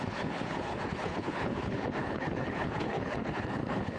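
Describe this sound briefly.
Inside a TH3501 diesel railcar running between stations: a steady, unbroken rumble of the diesel engine and wheels on the rails, with a faint high whine held throughout.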